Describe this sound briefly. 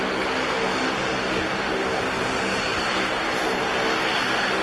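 Bombardier Dash 8 Q400's two Pratt & Whitney PW150A turboprops running steadily at taxi power: a droning propeller hum with a thin, steady high whine above it.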